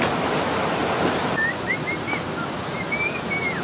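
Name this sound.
river water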